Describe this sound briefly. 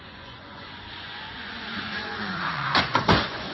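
A car on a wet road: a rising hiss of tyres through water with an engine note that falls in pitch.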